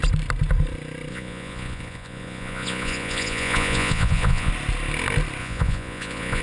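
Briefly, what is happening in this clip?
Dirt bike engine revving up and down as it is ridden over a motocross track, with wind rumbling on a helmet-mounted microphone and frequent sharp knocks from the bumps.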